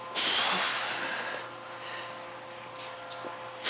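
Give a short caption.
A person's forceful breaths during a set of dumbbell shoulder presses.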